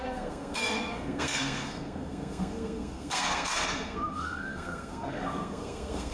cafe ambience sunday afternoon.
(quiche, red wine, espresso, cheesecake)
aachenerstrasse, cafe schmitz, 10 October 2010, 14:30